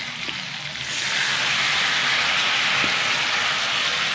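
Marinade poured into a hot pan of fried pork belly, sizzling. The sizzle swells about a second in and holds as a steady, loud hiss.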